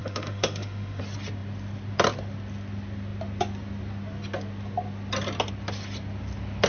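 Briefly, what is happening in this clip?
Steel serving spoons clinking against stainless-steel food pans.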